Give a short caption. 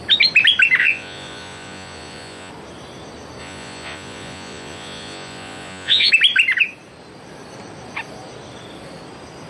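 Stripe-throated bulbul singing in short bursts of rapid, bubbling chatter.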